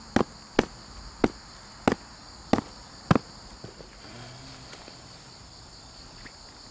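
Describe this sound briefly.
Insects chirring in a steady high chorus.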